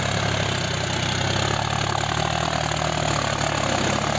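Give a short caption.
Farm tractor's diesel engine running steadily under load as it pulls a rotavator through flooded mud.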